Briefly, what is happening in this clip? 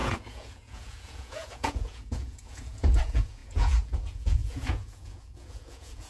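Fingers rubbing and scraping at residue along the edge of a stainless sink set into a plywood countertop, with a few dull knocks and thumps against the counter.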